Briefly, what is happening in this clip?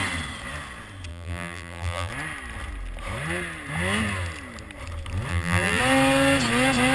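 Ski-Doo Freeride 850 turbo two-stroke snowmobile engine under heavy throttle in deep powder.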